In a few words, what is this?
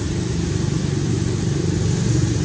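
engine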